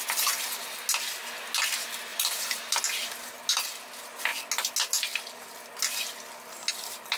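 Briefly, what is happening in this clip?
A few scattered knocks as food goes into a slow cooker's crock.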